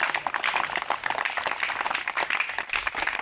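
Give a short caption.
Crowd applause: many people, children among them, clapping continuously.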